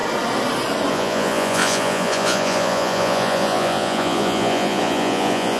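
Handheld propane torch burning with a steady hissing roar, with two short sharp clicks about one and a half seconds in.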